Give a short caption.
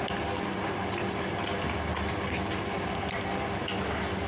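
Hand-eating sounds: scattered small clicks and taps as fingers tear roti and scoop egg bhurji from stainless steel plates, with chewing, over a low steady hum.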